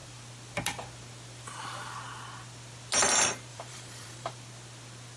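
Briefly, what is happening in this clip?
Small metal fly-tying tools clicking and clattering at the bench.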